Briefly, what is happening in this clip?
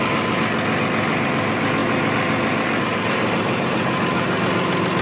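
Yanmar diesel generator engine running steadily: a loud, even machinery drone filling the engine room, with no change in speed.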